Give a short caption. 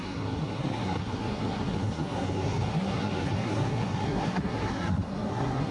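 Steady road noise inside a 2003 Acura MDX cruising at highway speed.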